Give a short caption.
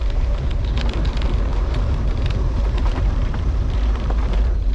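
Wind buffeting the microphone of a mountain bike descending fast, about 20 mph, over a rough gravel and dirt track, with the tyres rumbling and the bike clattering and rattling over the stones.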